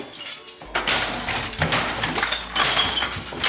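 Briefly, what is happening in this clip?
A man smashing his computer keyboard and the clutter on his desk: rapid, loud crashing and banging, with bottles and glass clinking.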